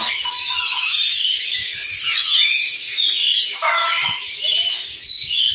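Many small aviary birds chirping and twittering at once, a busy overlapping chatter of high, short calls.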